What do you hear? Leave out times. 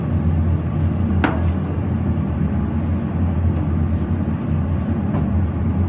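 A few sharp knocks of a kitchen knife against a plastic cutting board as raw chicken is cut into pieces, over a steady low background hum.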